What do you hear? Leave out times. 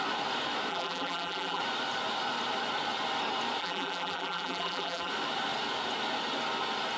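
Milling machine running steadily: an even hiss with a few faint steady tones, unchanging throughout.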